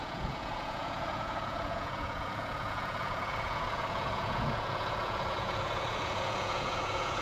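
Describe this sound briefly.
A 1994 Lexus ES300 running steadily.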